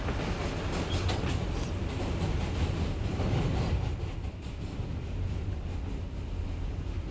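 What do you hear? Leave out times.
An R160B Siemens subway car running at speed, heard from inside the car.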